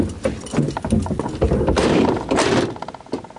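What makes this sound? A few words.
truck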